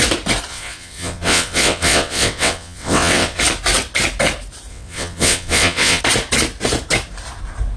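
A deck of fortune-telling cards being shuffled by hand: a quick run of soft card slaps and flicks, about three or four a second, stopping shortly before the end.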